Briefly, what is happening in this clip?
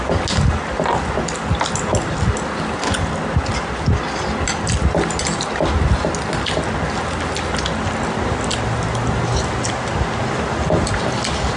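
Eating sounds: mutton biryani eaten by hand, with chewing and many scattered light clinks and taps of plates and dishes.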